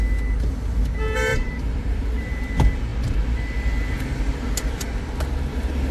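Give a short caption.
Car engine idling while the car stands still, heard from inside the cabin as a steady low rumble.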